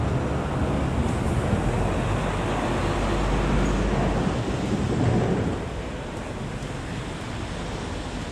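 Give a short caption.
Steady road-traffic noise of buses and cars on wet asphalt, with a low engine rumble.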